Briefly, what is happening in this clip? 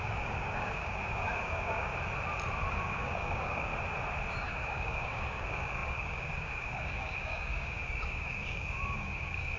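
Outdoor ambience: scattered short bird chirps over a steady high-pitched whine and low wind rumble.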